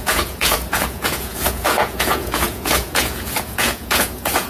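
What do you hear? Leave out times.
A deck of tarot cards being shuffled by hand.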